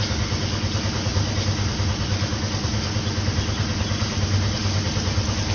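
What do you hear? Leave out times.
Steady low mechanical hum, like an engine idling, with a couple of faint clicks.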